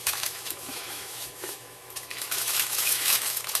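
Plastic wrapping around a bundle of bagged diamond-painting drills crinkling as it is handled. The crinkling is faint at first and grows louder and denser in the second half.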